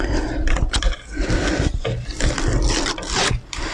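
Self-adhesive vinyl film being peeled from its paper backing and pressed down by hand: irregular crinkling and rustling of the paper and film, with a louder crackle about three and a half seconds in.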